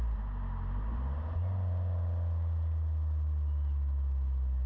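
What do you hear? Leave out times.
BMW Z3 1.9i's inline four-cylinder engine through a Bastuck sport exhaust with front and rear silencers, heard right at the twin tailpipes while driving.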